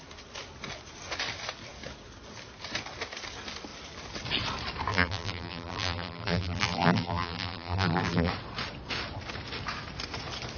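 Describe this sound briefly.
Dogs playing and vocalizing.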